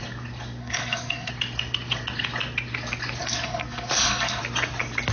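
Wire cage bars clinking and rattling as a baby spider monkey climbs on them: a quick run of light metallic ticks, then one sharp clank about three and a half seconds in, over a steady low hum.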